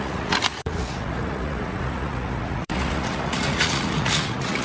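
Steady low rumble of road traffic outdoors, cut off sharply for an instant twice.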